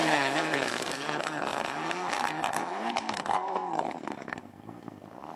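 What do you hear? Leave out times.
Mitsubishi Lancer Evolution rally car's turbocharged four-cylinder engine revving hard on a gravel stage, its pitch rising and falling again and again with throttle and gear changes.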